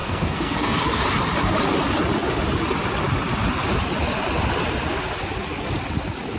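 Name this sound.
ocean waves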